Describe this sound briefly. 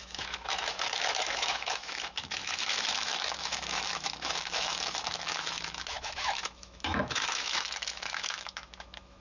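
Brown paper crinkling and rustling as it is folded tightly around a sandwich.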